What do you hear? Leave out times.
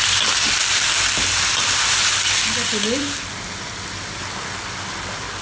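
Pieces of stingray frying in hot oil in a steel wok with a loud, steady sizzle that starts suddenly as they go in, with a few brief knocks of the spatula against the pan as they are stirred.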